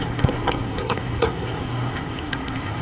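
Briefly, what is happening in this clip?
LG 24MK430H monitor's plastic case being pried open with a plastic opening tool: scattered faint clicks and snaps as its clips let go.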